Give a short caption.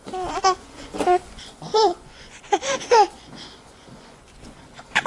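A high-pitched, baby-like voice laughing and babbling.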